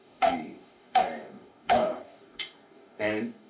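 Drumsticks striking a rubber practice pad in an even beat, four strokes about three-quarters of a second apart, each stroke with a short vocalised count syllable, then a lighter tap near the end.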